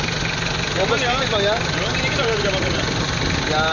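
Isuzu Panther's diesel engine idling steadily, heard close to the engine bay.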